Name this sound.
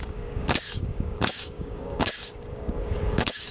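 nail gun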